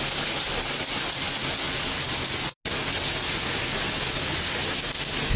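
Steady, even hiss of background noise that cuts out completely for a moment about halfway through, with a few faint clicks as metal engine parts are handled.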